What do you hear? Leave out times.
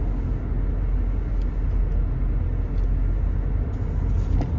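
Steady low road and engine rumble of a moving car, heard from inside the cabin.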